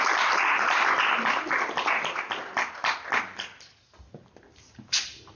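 Small audience applauding a speaker's introduction, the clapping thinning out and dying away about four seconds in. A single sharp tap a second later.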